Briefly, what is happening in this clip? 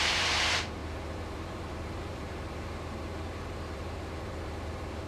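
Cessna 172's engine and propeller droning steadily in cruise, heard from inside the cockpit.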